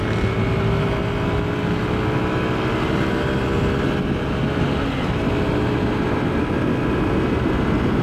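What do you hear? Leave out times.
Motorcycle engine running steadily at road speed, its pitch drifting gently up and down with the throttle, with wind rushing over the microphone.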